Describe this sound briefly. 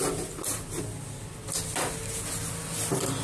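Plastic cover strips being pressed and snapped onto slotted PVC wiring ducts: faint scattered clicks and taps.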